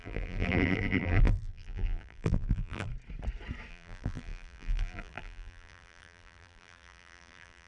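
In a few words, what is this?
stream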